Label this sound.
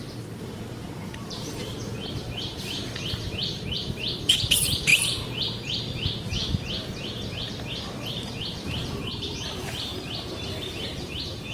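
chirping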